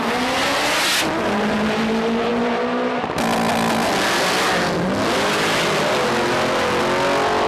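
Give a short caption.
Turbocharged 2.5-litre EJ25 flat-four of a methanol-fuelled, 1400 hp drag-racing Subaru WRX STI running hard. Its pitch climbs and drops again and again as it revs and pulls through the gears.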